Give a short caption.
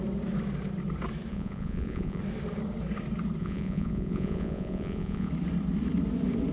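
Wind rumbling on a GoPro's microphone, with mountain bike tyres rolling over a dirt trail and a few light ticks.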